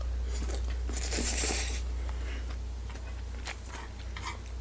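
A mouthful of yaki udon noodles slurped in with one noisy draw lasting about a second, a little over half a second in, followed by a few light clicks of wooden chopsticks against the griddle pan.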